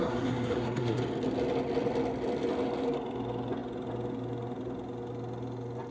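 Benchtop drill press running with a 3/4-inch bit boring into a maple board: a steady motor hum under the rasp of the bit cutting. The highest part of the cutting noise drops away about three seconds in.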